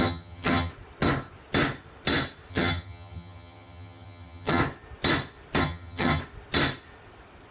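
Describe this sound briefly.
Hand hammer striking a hot railroad spike on an anvil in three runs of blows (six, five.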